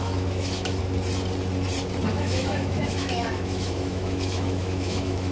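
Metal ladle stirring and scraping a thick, frothing Mysore pak mixture of gram flour, ghee and sugar syrup around a metal kadai, about two to three scrapes a second, over a steady low hum.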